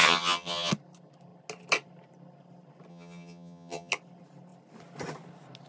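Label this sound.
plastic lid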